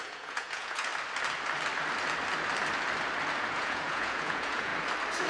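Ice hockey arena crowd applauding: a few sharp claps, then dense clapping that builds within the first second and holds steady.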